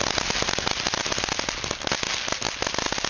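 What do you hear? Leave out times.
Lesli ground fountain firework burning.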